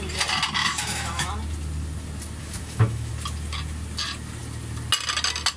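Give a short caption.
Fork beating eggs in a ceramic bowl, tapping and scraping against its sides, with clinks of a glass plate being set down among other dishes.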